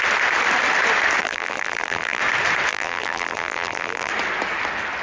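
Large stadium crowd applauding. The clapping is dense at first and gradually thins and fades over the last couple of seconds.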